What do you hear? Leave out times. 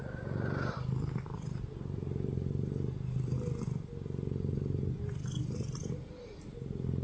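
Tabby-and-white domestic cat purring softly and steadily.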